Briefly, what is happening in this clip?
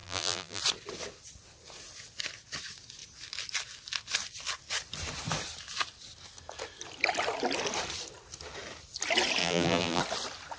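Kayak paddle strokes in calm water: water dripping and splashing off the blades, with many small ticks and knocks.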